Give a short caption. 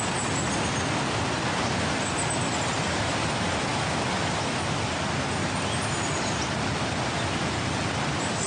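Wind rushing over the microphone, growing louder and deeper for a stretch.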